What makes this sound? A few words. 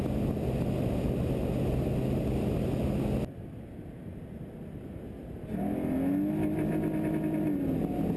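car engine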